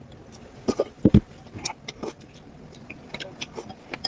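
A porcelain bowl is set down on a table, giving two quick knocks about a second in. Faint clicks follow as chopsticks stir in the bowl.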